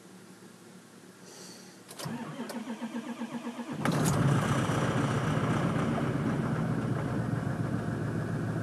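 Ford 6.0 Powerstroke V8 turbo-diesel cold-started from inside the cab: the starter cranks it in a quick pulsing rhythm for about two seconds, then it catches and settles into a steady fast idle.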